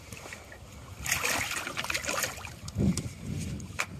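Water splashing at the side of the boat for about a second as a striped bass is released and kicks away, then a dull thump, and near the end a single sharp hand clap, the loudest sound.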